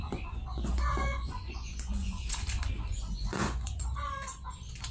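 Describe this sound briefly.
Short bird calls, several times, over a low steady rumble.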